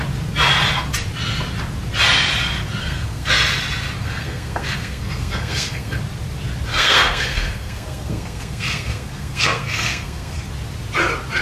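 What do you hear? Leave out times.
A man's heavy, irregular panting and gasping breaths while he does and rests between sets of pull-ups, out of breath from the exertion. A steady low hum runs underneath.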